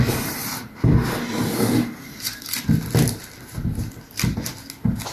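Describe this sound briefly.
Cardboard MacBook Air box being handled and turned over on a wooden tabletop.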